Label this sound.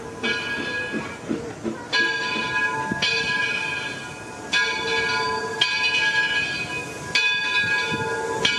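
steam locomotive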